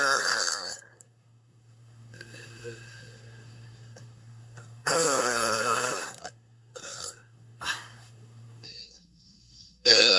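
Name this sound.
burp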